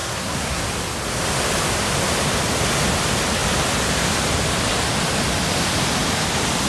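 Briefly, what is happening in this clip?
Rushing water of the McCloud River falls in snowmelt.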